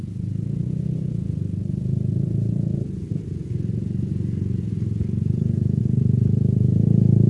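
Motorcycles and scooters riding across a railway level crossing, several small engines running together, growing louder near the end.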